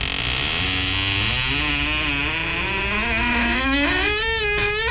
Sound effects > Objects / House appliances
Old Wooden Door Creaking
Old Wooden Door from a closet. Creaking very slow.